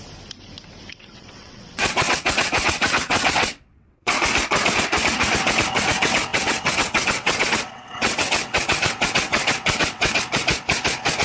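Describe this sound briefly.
Wooden sticks clattering as they are sorted by hand.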